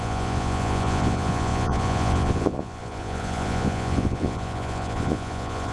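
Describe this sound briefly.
1962 Farmall 504's four-cylinder gasoline engine running at a steady idle.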